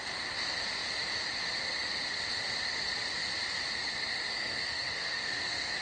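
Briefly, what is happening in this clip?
Crickets chirring steadily, a continuous high trill with no breaks.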